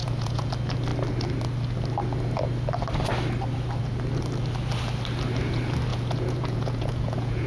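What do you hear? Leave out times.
Three-month-old jackrabbit suckling milk from a feeding bottle: soft, irregular wet smacks and clicks of its mouth working the nipple, coming in small clusters. A steady low hum runs underneath.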